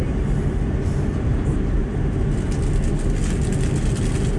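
Airbus A330 airliner's engines and cabin giving a steady low rumble, heard from inside the cabin as the jet taxis onto the runway at low thrust.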